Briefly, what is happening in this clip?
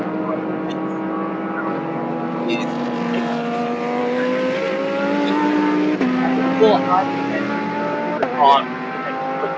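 Race car engines pulling hard on track, their pitch climbing and dropping back again and again as they change gear.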